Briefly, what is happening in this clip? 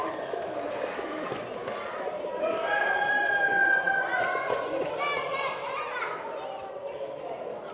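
A rooster crowing.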